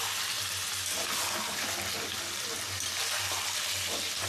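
Chicken pieces frying in oil and their own juices in an iron kadai, sizzling steadily while being stirred and turned with a metal spatula, with a few light scrapes and clinks against the pan. This is the kosha stage, the meat being browned with onion and spices.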